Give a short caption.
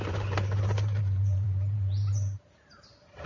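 White-eared brown doves flapping their wings around a perch.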